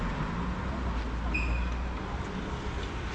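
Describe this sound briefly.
City street traffic at an intersection.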